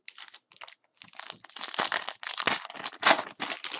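Foil wrapper of a basketball trading card pack being torn open and crinkled by hand. Dense crackling rustles begin about a second in and carry on almost to the end.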